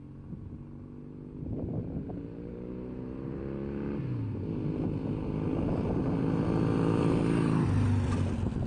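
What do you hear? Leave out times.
1973 Norton Commando 850's parallel-twin engine accelerating up the road and passing.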